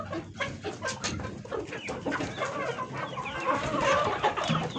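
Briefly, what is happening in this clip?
A flock of chickens clucking and calling, many birds at once in an overlapping, unbroken chatter.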